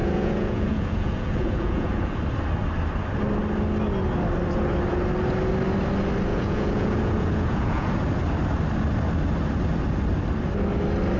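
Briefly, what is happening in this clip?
Jaguar F-Type R's supercharged 5.0-litre V8 running under way, heard inside the cabin over road and wind noise, its note rising and falling with the throttle.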